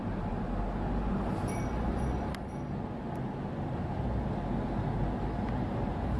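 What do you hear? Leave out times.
Steady low rumble and hiss of background noise.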